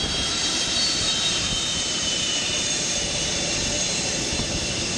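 Jet airliner engine noise: a steady rushing hiss with several high whining tones, some of them drifting slowly downward.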